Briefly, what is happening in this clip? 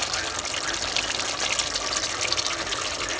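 Beef stew simmering in a stainless steel pot, bubbling and crackling steadily.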